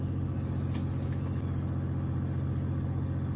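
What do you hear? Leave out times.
Fishing boat's engine running with a steady deep hum.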